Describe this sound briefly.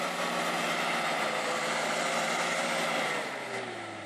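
An off-road 4x4's engine revving hard.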